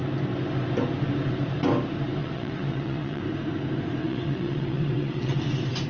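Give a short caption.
A steady low mechanical hum.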